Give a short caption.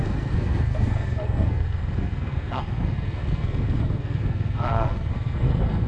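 Motorcycle engine running steadily in low gear along a rough uphill dirt track, a continuous low drone.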